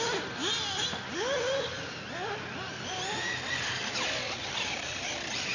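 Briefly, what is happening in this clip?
Electric 1/8-scale RC on-road car (OFNA DM-One Spec-E with a Castle brushless power system) running laps. Its whine rises and falls in pitch with the throttle, and its tyres squeal through the corners.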